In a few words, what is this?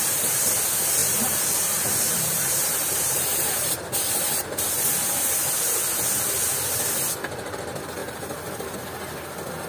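spray gun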